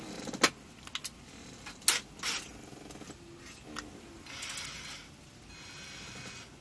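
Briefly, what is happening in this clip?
Small metal tools and a drill bit being handled: a few sharp clicks and knocks.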